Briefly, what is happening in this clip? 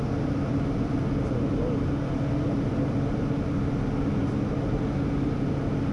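Steady in-flight cockpit noise of a Hawker 800XP business jet: an even rush of air with a low, constant hum underneath.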